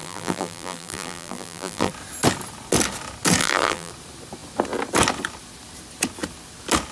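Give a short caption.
Irregular clicks, clinks and knocks as a small sealed scooter battery is handled and set into a Honda Elite 50's plastic battery compartment, and its small metal terminal bolts are fitted.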